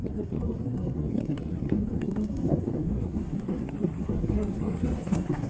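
Mountain bike rolling over a dirt and gravel track: steady tyre noise with many small rattling clicks from the bike, and wind on the microphone.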